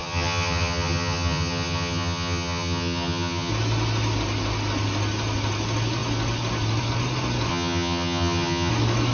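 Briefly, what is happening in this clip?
Band sawmill blade cutting lengthwise through a coconut-palm log, a steady saw noise.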